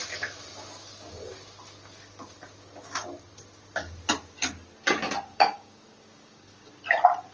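Wooden spatula stirring mutton pieces in masala in an aluminium kadai, scraping and knocking against the pan in scattered strokes, with a light sizzle at first. A brief louder sound near the end.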